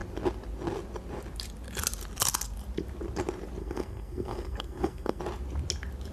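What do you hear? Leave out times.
Close-miked biting and chewing of Pringles paprika potato crisps: sharp crisp crunches with quieter chewing between.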